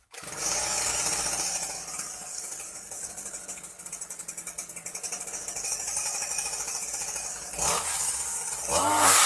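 Small two-stroke weed-eater (grass-cutter) engine on a friction-drive bicycle, pull-started and catching about half a second in. It runs with a fast, even putter, then is revved up several times near the end, rising in pitch with each rev.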